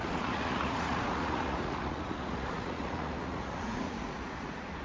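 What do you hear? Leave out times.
Street traffic.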